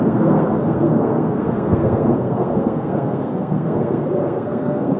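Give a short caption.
A steady rumbling outdoor noise.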